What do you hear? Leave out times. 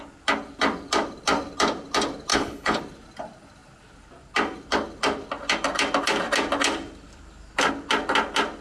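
Quick runs of sharp metallic clicks with a little ringing, from hand work at the steel housing and pulley shaft of a rice huller. A faint short run comes first.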